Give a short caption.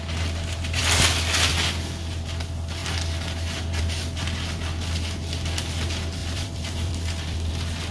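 Scissors cutting a thin dark plastic sheet, with the sheet crinkling and rustling as it is cut and handled.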